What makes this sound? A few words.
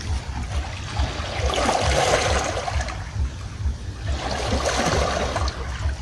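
waves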